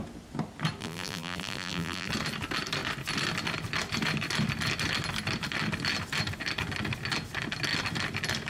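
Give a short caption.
Screwdriver turning out the metal mounting screws of a wall outlet: a dense run of small clicks and scraping as the screws turn, in two long stretches with a quieter pause between.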